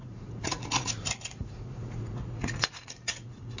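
Metal clicking and clinking from the lid clamps and lid of an oil centrifuge being handled and undone, in two short clusters, about a second in and near three seconds, over a steady low hum.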